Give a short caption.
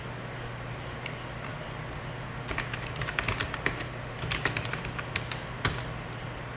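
Typing on a computer keyboard.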